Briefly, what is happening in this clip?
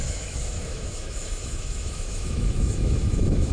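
Twin 64 mm electric ducted fans of an Arrows F-15 model jet whining in flight.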